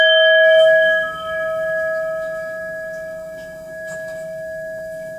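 Brass singing bowl struck once with a padded mallet, then ringing on with one clear tone and fainter higher overtones. The ring fades slowly, dipping and swelling as it dies away.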